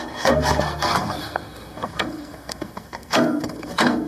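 Handling noise from a camera being moved and repositioned: a scatter of knocks, clicks and rubbing, with a brief low hum about half a second in.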